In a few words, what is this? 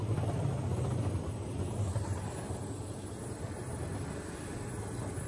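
aircraft noise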